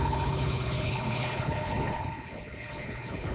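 A Union Pacific diesel locomotive at the rear of a freight train running past at speed, its engine rumble loud at first and then dropping away about two seconds in as it clears the crossing, leaving the rolling noise of the departing train.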